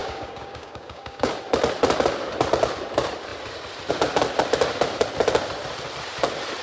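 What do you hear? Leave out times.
Fireworks display: aerial shells bursting in rapid volleys of bangs and crackling, with a few short lulls between volleys.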